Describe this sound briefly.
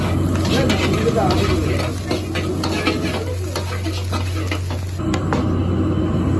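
Diced chicken and vegetables sizzling in a hot wok, with a metal spatula scraping and clanking against the pan as they are stir-fried. A steady low hum runs underneath.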